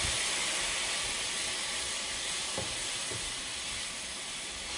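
Diced vegetables frying with white wine in a hot pan, a steady sizzling hiss that slowly dies down, with a couple of faint stirring knocks in the middle.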